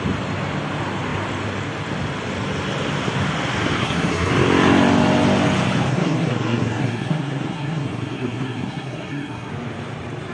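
Road traffic noise heard while moving along a town street, with a vehicle engine rising to a peak about halfway through and then fading away.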